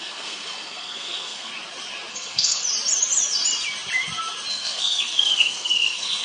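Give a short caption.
Birds chirping and calling.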